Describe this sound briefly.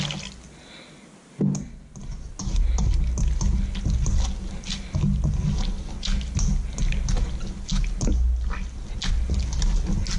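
Wet grated coconut being kneaded and squeezed by hand in a stainless steel bowl to press out coconut milk, giving irregular squelching and dripping. A short splash of water being poured in comes first.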